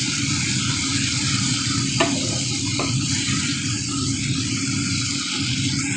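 Onion, tomato and ginger-garlic masala sizzling in hot oil in a nonstick kadai as it is stirred with a wooden spatula, with a couple of faint knocks of the spatula on the pan. The sound cuts off suddenly just before the end.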